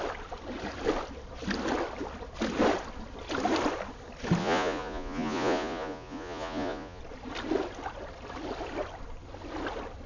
São Miguel-Azores-Portugal, 7 Cidades lake, wave movements
2 November